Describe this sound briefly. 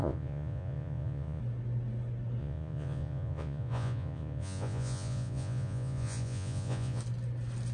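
Doll packaging being handled.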